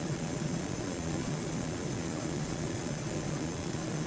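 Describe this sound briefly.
Steady cabin noise of a jet airliner during its descent, heard from inside the passenger cabin: an even rumble of engines and rushing air.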